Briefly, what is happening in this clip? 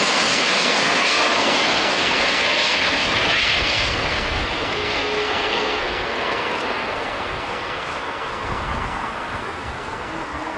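Airbus A380-841's four Rolls-Royce Trent 900 turbofans on final approach.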